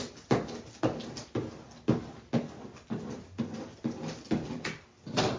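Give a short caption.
Clear plastic carrier sheet of heat transfer vinyl crackling and crinkling as it is rubbed with a squeegee and peeled off a wood panel.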